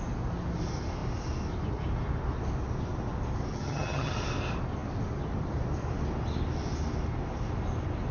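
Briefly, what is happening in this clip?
Outdoor backyard ambience.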